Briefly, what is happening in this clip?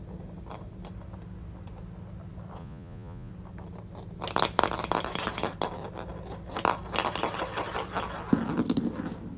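Hollow plastic capsule toy clicking and scraping over a wooden floor as it is knocked about between a hand and a cat's paw.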